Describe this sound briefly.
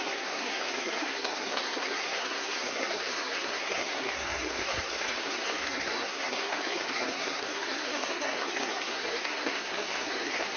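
A small brook flowing steadily, a continuous even rush and babble of water.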